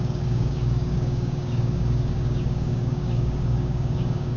08.31 12:45min. nature, locusts, factory & 6 air conditioners (roland: edirol r-09)
PA, USA